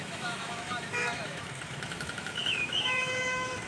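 Vehicle horn tooting: a short toot about a second in, then a longer steady one near the end, over traffic noise and voices.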